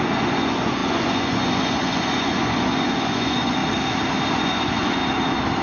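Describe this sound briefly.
Deutz-Fahr 5690 HTS combine harvester running steadily under load while harvesting spring barley: engine and threshing machinery together, with a thin, steady high whine over a deep hum.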